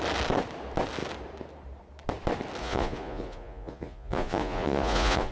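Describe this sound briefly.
Consumer firework battery firing shot after shot. More than a dozen sharp bangs come at irregular intervals, with crackling from the bursting stars in between.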